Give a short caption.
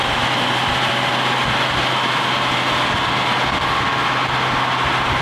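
BMW X3 35d's three-litre twin-turbo straight-six diesel running under load on a chassis dynamometer, its revs climbing slowly through a long pull.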